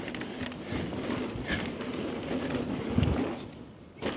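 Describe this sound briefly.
Mountain bike riding fast down a dusty dirt trail: tyres rolling and scrubbing over loose dirt, with irregular rattles and knocks from the bike.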